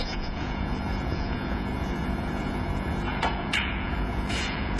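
Two sharp clicks of snooker balls about a third of a second apart, cue tip striking the cue ball and the cue ball striking a red, over a steady low hum of the arena.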